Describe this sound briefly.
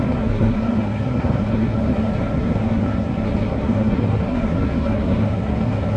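Caterpillar C13 ACERT diesel engine of a 2007 MCI D4500CL coach, heard from inside the bus, running steadily.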